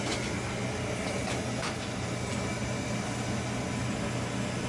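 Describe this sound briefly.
Beckett AF oil burner firing and running on a freshly bled line and new nozzle.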